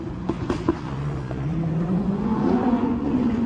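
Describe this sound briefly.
Sports car engine being revved hard several times, its pitch rising and falling.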